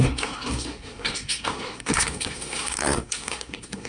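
Plastic packaging being crinkled and torn open in short crackly bursts, the loudest about two and three seconds in, after a soft knock at the start.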